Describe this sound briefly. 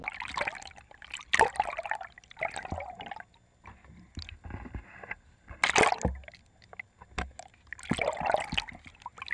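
Water sloshing and gurgling around a camera held just under the surface, in irregular splashy bursts.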